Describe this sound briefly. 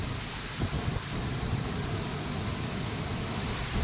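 Floodwater in a river in spate rushing over rocks.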